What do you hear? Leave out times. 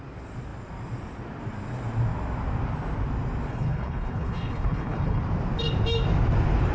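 Road traffic on a city street.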